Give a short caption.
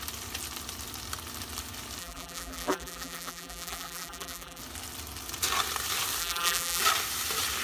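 Minced meat sizzling in a frying pan while a spatula stirs and scrapes it around the pan.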